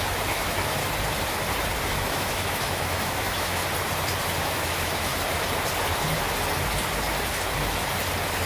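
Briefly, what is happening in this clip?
Steady rain, an even hiss, with a faint low rumble underneath.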